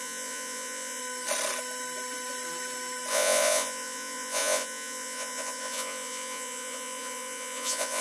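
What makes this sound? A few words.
sewing machine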